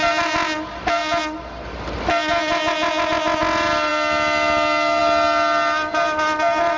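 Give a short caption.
LDE2100 (060-DA) diesel-electric locomotive with its Sulzer diesel engine, approaching and growing louder.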